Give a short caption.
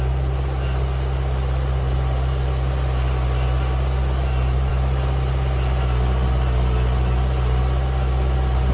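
Diesel engine of heavy construction machinery running loud and steady, with its pitch shifting briefly.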